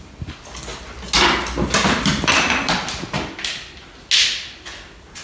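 Rustling, scraping and light knocks of objects being handled on a cluttered shelf of old tins and a metal cup. The loudest is a single sharp knock about four seconds in, which dies away quickly.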